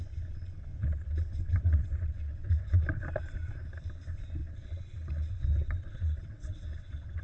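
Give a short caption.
Water slapping against a plastic kayak hull, with a loud, uneven low rumble and scattered small knocks.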